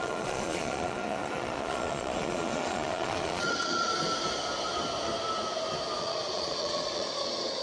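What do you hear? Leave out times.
Nottingham Express Transit light-rail tram running past close by on street track.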